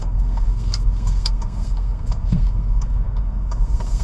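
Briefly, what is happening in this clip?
Toyota Fortuner 2.7 petrol SUV on the move.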